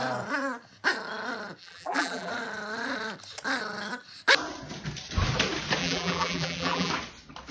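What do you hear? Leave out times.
A chihuahua growling and snarling in long, wavering growls that rise and fall in pitch.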